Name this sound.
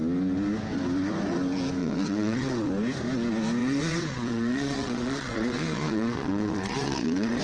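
dirt bike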